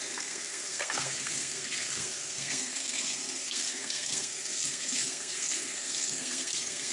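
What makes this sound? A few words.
water tap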